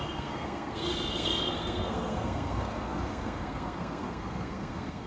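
Steady street traffic noise from passing road vehicles. Two short high-pitched tones sound early on, about half a second and about half a second in.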